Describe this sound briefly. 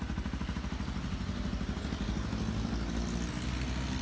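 RS200 motorcycle's single-cylinder engine running through a cheap aftermarket MT8 muffler made for a Honda Click, giving an open, de-baffled 'kalkal' exhaust note.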